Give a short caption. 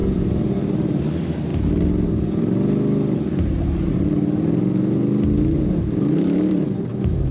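Side-by-side UTV engine crawling over rocks, revved up and let down again and again in short throttle blips.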